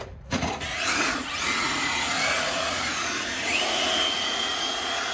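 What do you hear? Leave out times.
Arrma Felony 6S brushless RC car driven hard, its electric motor whining over tyre noise on concrete.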